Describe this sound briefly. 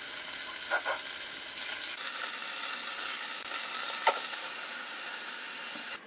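Meat frying and sizzling in a pot on a gas stove while a wooden spoon stirs it, with scraping and short knocks of the spoon against the pot.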